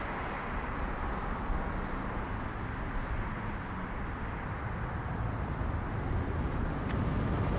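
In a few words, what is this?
jet engine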